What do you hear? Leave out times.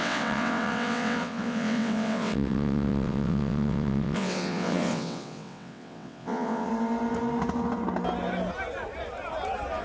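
Drag-race car engines run hard at high revs, holding a high pitch that rises and drops sharply several times, at gear changes or edit cuts.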